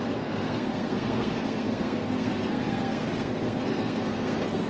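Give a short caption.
Sailboat's inboard engine running at a slow, steady speed, a constant low drone.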